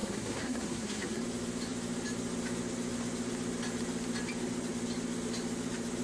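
Tractor engine running at a steady speed, driving a grain bag extractor as its bag roller turns, with a few faint clicks over the hum.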